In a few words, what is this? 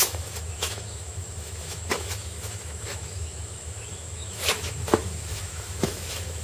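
footsteps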